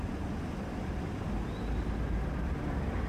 via Santa Maria, Parabiago (Milan), zona industriale
Zona industriale, ditta Plastigreen
Nerviano Milan, Italy, 27 May